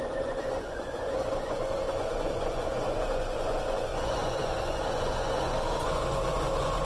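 Pfaff Creative 7550 sewing machine running under the control of a 3D-printed potentiometer foot pedal, its motor and needle mechanism whirring steadily. It gets louder for a moment near the end, then drops away sharply about seven seconds in as the pedal is eased off.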